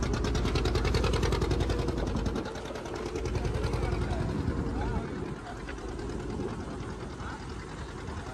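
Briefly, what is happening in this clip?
A fishing boat's engine running under way, with rushing water and wind.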